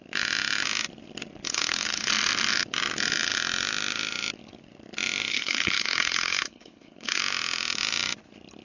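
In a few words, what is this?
engraving graver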